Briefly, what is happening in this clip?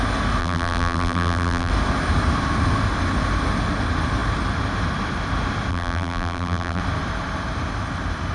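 Motorcycle running on the road, heard from an onboard camera.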